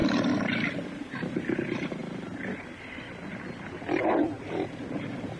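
Lioness growling and snarling in short rough bursts, the loudest about four seconds in. It is a warning snarl at the young males she does not want near her.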